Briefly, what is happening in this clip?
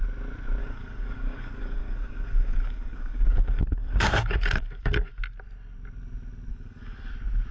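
Dirt bike engine running with wind noise on the rider's camera.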